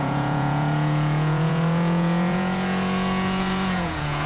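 2012 Mazda3's 2.0 L Skyactiv four-cylinder at full throttle in second gear, heard from inside the cabin, with the AEM cold air intake's induction noise as it revs; the pitch rises steadily. About four seconds in the pitch drops at the upshift into third, then the engine pulls on.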